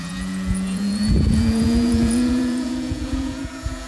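Radio-controlled balsa P-51 model plane's motor and propeller droning in flight just after take-off, one steady note that climbs slowly in pitch. A burst of low rumbling about one and a half seconds in is the loudest moment.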